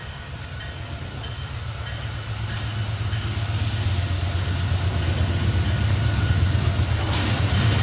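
Approaching Amtrak Pennsylvanian train and its diesel locomotive: a low engine rumble growing steadily louder as it nears.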